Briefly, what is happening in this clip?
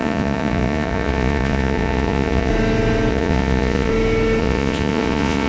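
Hydraulic cardboard baler's power unit running: a steady machine hum with several held pitches.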